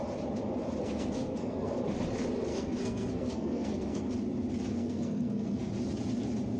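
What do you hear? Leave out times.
Interior running noise of a CAF Urbos 3 tram in motion.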